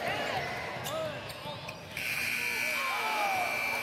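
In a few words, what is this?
scoreboard horn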